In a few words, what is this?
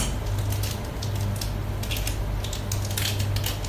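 cooking utensils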